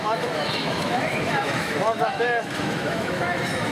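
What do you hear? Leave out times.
Voices of coaches and spectators shouting across a busy grappling tournament arena.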